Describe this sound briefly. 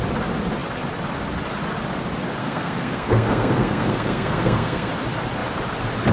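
Thunderstorm.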